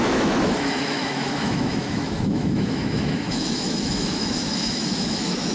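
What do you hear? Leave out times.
Carrier flight-deck aircraft noise.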